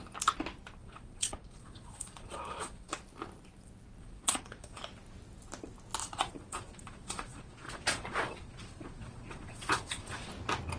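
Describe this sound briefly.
Close-miked eating sounds of a person chewing spicy chicken feet: irregular bites, crunching and wet chewing clicks.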